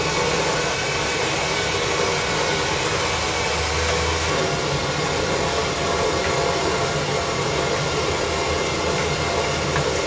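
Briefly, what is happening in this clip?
Electric trailer winch pulling a car up a ramp into an enclosed trailer. The motor is jogged in several short bursts.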